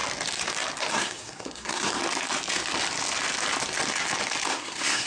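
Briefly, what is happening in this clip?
Clear plastic shrink-wrap being peeled off a Blu-ray case and crumpled in the hand.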